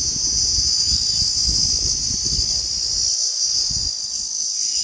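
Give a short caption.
Insects droning steadily at a high pitch, over a low irregular rumble on the microphone.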